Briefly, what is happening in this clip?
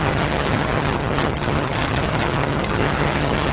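Wind buffeting the microphone of a pole-held camera as a skier goes fast downhill, mixed with the hiss of skis carving over packed snow. Loud and steady.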